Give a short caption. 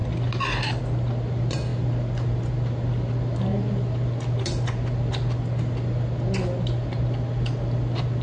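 A metal spoon scraping and clinking against a stainless steel bowl as rice is scooped and stirred, in scattered strokes.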